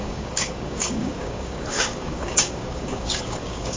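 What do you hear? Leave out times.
Close-up eating sounds of a man eating chicken with his hands: scattered wet smacks and clicks of chewing and sucking meat off his fingers, a few of them sharper and louder.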